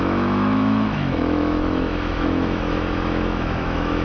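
Dirt bike engine running while riding. Its note drops about a second in, then holds fairly steady.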